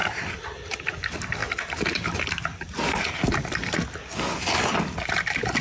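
Mini pig chewing and crunching watermelon rind from a rubber feed pan: a quick, irregular run of wet crunches and smacks, growing louder near the end.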